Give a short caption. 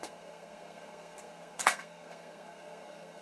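Steady electrical hum made of several held tones, with a few sharp clicks.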